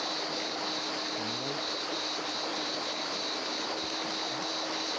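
Steady chorus of insects, a continuous high buzzing band, over an even rush of running creek water.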